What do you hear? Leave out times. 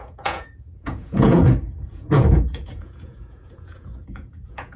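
Small ball-peen hammer tapping a steel punch to drive the ejector pin into an AR-10 bolt held in a vise.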